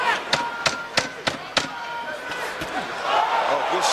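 Arena crowd noise with a quick run of five sharp smacks, about a third of a second apart, between half a second and two seconds in.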